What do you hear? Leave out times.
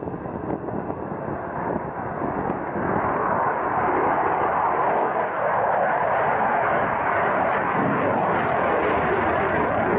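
Lockheed Martin F-35A Lightning II fighter jet passing overhead in a banking turn.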